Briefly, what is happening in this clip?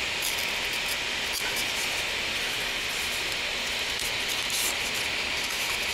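Small pieces of old book paper handled and torn by fingers: faint, scattered soft crackles and ticks over a steady low hiss.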